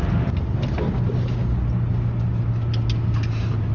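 Pickup truck engine pulling hard up a steep slope, a steady drone that drops slightly in pitch about a second in, then holds.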